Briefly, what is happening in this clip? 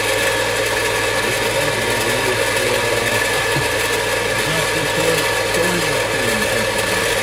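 Electric motor of a Parkside bench grinder with belt sander running steadily with a constant whine and hum.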